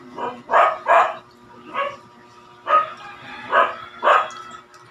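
A dog barking repeatedly, about seven short barks at uneven intervals.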